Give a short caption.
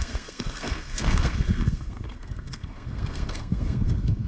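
A Trek Slash full-suspension mountain bike rolling down a loose, rocky trail: tyres crunching over gravel and stones, with rattling knocks from the bike and wind on the microphone. Early on comes a quick run of about eight short pitched pulses, before the crunching and rattling take over for the rest.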